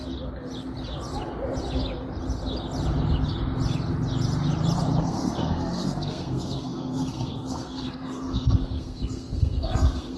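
Small birds chirping rapidly and continually, over a faint steady low hum.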